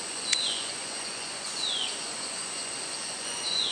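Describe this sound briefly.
Tropical forest ambience.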